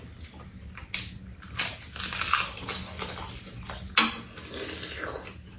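Mealtime eating sounds: spoons and chopsticks clinking against bowls and a metal pan a few times, sharp and brief, with chewing and slurping of noodles and stir-fry.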